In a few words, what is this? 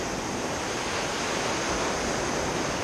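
sea waves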